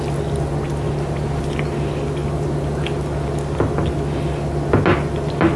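A spoon pressing and stirring thin radish slices in pickling liquid in a glass container: soft wet squishing, with a few short sharp clicks about four to five and a half seconds in, the loudest about five seconds in.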